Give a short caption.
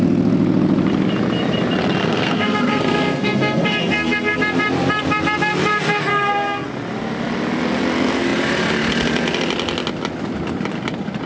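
Motorcycles riding past one after another, their engines rising and falling in pitch as they go by.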